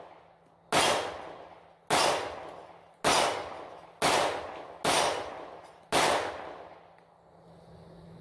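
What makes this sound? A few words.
pistol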